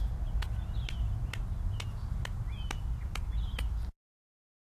patting rock
Large boulder getting pet: Shallow and fast pats at a constant rhythm. Can be used as foley for slaps and pats to walls or other soild stone structures. Recorded with a zoom H6 recorder/ microphone on stereo. Recorded in South Africa Centurion Southdowns estate. This was recorded for my college sound assignment. Many of my sounds involve nature.
hit, pat, rocks, smack, slap, OWI, wall, hand, impact